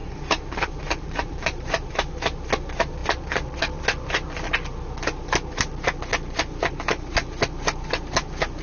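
A deck of tarot cards being shuffled by hand: a steady, even run of sharp card clicks, about five a second.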